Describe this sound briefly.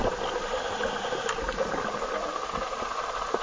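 Underwater sound of scuba divers breathing through their regulators.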